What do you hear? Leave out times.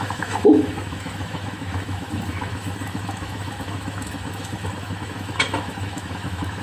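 Flour-coated elephant yam slices deep-frying in a saucepan of hot oil, a steady bubbling sizzle. Sharp clinks and taps come now and then.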